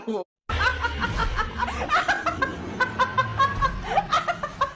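A person laughing in rapid repeated bursts, several per second. There is a brief cut to silence about half a second in, before the laughter starts.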